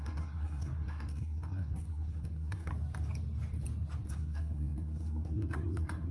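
Baby macaque chewing a piece of sweet potato: a run of small, quick mouth clicks and smacks over a steady low hum.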